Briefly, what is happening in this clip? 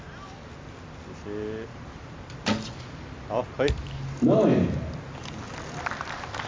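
A recurve bow being shot.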